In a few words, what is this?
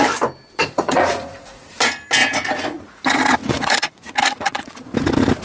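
hacksaw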